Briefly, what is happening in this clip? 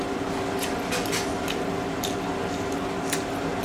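Close-up eating sounds.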